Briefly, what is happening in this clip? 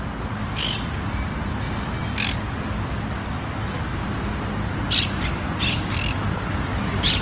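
Birds calling.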